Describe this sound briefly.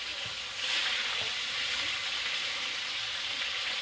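Pieces of fish being dropped into hot oil in a wok and sizzling.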